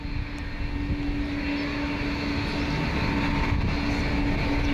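Twin turbofan engines of a Boeing 777-200 running at low taxi power as the airliner rolls along the runway before takeoff. A steady hum carries a high whine that slowly grows louder over the last few seconds.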